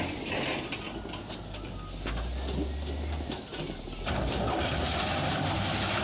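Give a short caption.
Caterpillar 950 GC wheel loader's diesel engine running under load as its bucket pushes through crushed basalt stone, with stones grinding and rattling.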